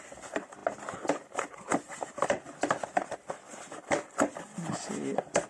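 Cardboard box and plastic packaging of a diecast model truck being handled as the model is worked out of it: irregular clicks, taps and rustles, with a few sharper knocks.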